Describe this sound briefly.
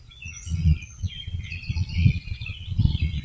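Dawn chorus of many songbirds chirping and trilling, with a low rumble that swells and fades irregularly.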